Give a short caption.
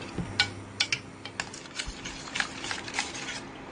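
Steel spoon stirring a watery chilli-and-spice paste in a stainless steel bowl, with quick irregular clinks and scrapes against the metal sides.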